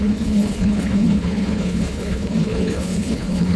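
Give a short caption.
Red Rhaetian Railway electric passenger train on the Bernina line arriving and running closer, its rumble and hum growing steadily louder.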